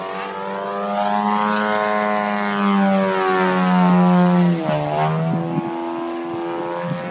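Radio-controlled aerobatic model biplane's engine and propeller running at high power during aerobatics, swelling louder for a few seconds, then its pitch drops sharply about four and a half seconds in and it holds a lower, steady note.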